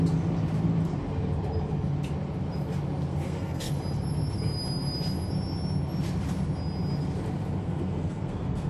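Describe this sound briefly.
Cummins ISL9 diesel engine of a 2011 NABI 40-SFW transit bus running steadily, heard from inside the bus cabin, with a few sharp clicks and rattles over the drone.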